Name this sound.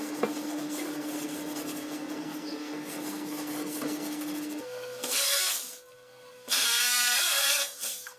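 power drill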